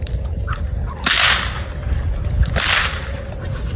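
A bull whip cracked twice, two sharp cracks about a second and a half apart.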